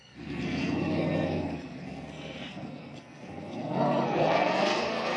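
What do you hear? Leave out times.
Ford Mustang GT (sixth generation) 5.0-litre V8 revving through an ARMYTRIX cat-back valvetronic exhaust.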